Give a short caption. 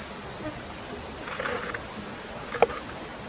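A steady high-pitched drone of insects throughout.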